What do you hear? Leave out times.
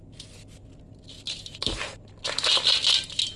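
Dry sand-cement mix crunched and crumbled by hand in a stainless steel bowl, gritty crackling with grains falling onto the steel. It comes in irregular bursts and single clicks.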